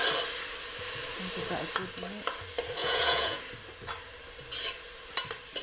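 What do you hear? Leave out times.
Freshly added chopped onions sizzling in hot oil with garlic and ginger in a metal pot, stirred with a metal spoon.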